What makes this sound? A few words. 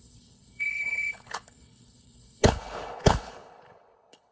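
pistol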